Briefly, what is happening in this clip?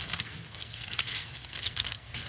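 Thin Bible pages being turned, a run of faint, irregular papery crinkles and flicks over a low room hum.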